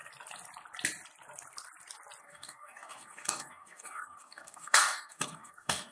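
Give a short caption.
A thick curry of colocasia and chicken simmering and bubbling in a kadai on the stove. A metal spoon scrapes and knocks against the pan as it is stirred.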